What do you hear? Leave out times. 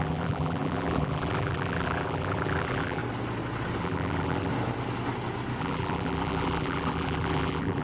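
Engine of a Tyton IH334 compact tractor running steadily as the tractor is driven around.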